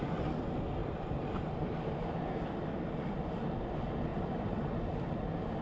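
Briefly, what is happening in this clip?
Pro scooter wheels rolling down an asphalt hill: a steady low rumble.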